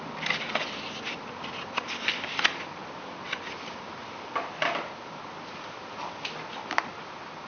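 Paper and card packaging being handled: a scattering of short rustles and light taps, the loudest about a third of the way in and again about a second before the end, over a steady faint hiss.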